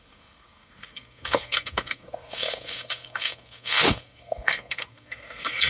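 Handling and rustling noises: a scatter of crackles and clicks, with one sharp knock about four seconds in, the loudest sound.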